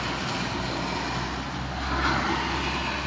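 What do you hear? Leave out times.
A small car driving slowly past on a waterlogged road, its engine humming and its tyres hissing through the surface water, over the steady noise of heavy rain.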